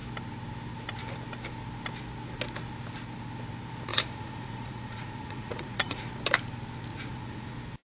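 A steady low electrical hum, with a handful of faint sharp clicks through it, cutting off abruptly near the end.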